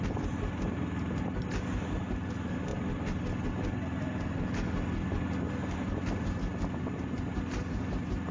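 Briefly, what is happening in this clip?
Steady running noise of a motor vehicle in traffic.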